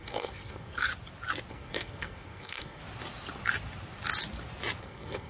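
Crisp crunching as a raw young garden radish is bitten and chewed: short, sharp crunches at irregular intervals, about one every half second to a second, the loudest near the middle.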